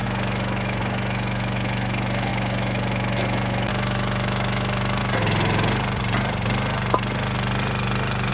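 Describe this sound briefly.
Small gas engine of a DirtyHand Tools hydraulic log splitter running steadily.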